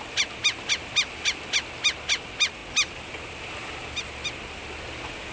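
A gull calling: a quick series of about a dozen short, high-pitched calls, three or four a second, that stops a little after two and a half seconds in, followed by two fainter calls.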